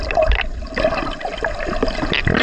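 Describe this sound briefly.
Water gurgling and sloshing around a camera held underwater, with many small knocks and a steady hum under it for much of the time.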